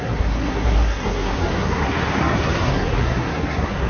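City street traffic: a motor vehicle passing close, with a heavy low engine rumble in about the first second, over the steady hum of road noise.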